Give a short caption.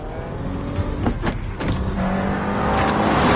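Vehicle engines revving in a street chase, their pitch gliding up and down.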